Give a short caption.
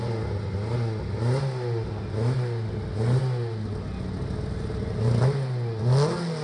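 Lada saloon's four-cylinder engine revving up and down over and over.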